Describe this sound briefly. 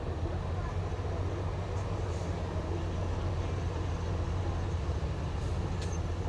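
Tatra six-wheel-drive trial truck's diesel engine running hard under load off-road, pouring black smoke.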